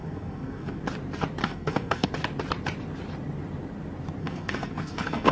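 Tarot cards being shuffled and handled by hand: two quick runs of light card clicks, one about half a second in and another near the end.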